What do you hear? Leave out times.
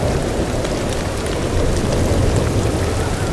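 Waterfall: a steady rush of falling water with a fine pattering texture, even in level throughout.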